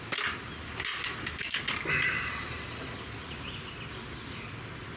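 Handling clicks from an air rifle and its bipod: a brief rustle, then a quick run of about five sharp metallic clicks as the rifle is lifted and the bipod legs are worked.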